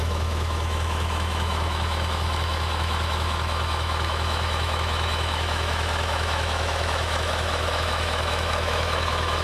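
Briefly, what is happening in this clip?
Scania R144G truck's V8 diesel engine idling steadily, a constant low hum with no revving.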